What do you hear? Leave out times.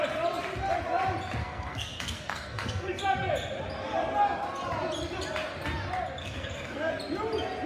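Basketball bouncing on a hardwood gym floor as it is dribbled.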